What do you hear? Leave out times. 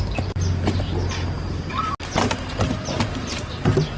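Water sloshing and splashing in a stainless-steel bowl as small fish are dropped in and rubbed clean by hand, with a few sharp knocks later on.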